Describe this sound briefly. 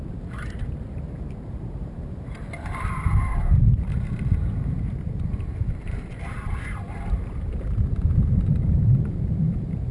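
Water slapping and sloshing against a kayak hull, with wind buffeting the microphone.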